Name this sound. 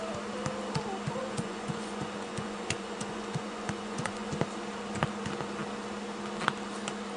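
slime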